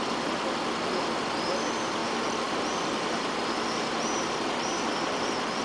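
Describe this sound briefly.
A vehicle engine idling steadily under an even wash of outdoor noise, with a constant low hum.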